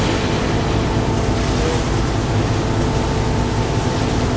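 Engine of the small ferry Dai-hachi Oshima running steadily under way, a low drone with a steady hum, over the rush of sea water and wind.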